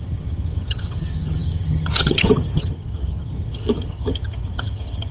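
Crunching and scraping of damp soil being dug by hand and with a machete, with a short cluster of louder crunches a little over two seconds in and a few faint ones later.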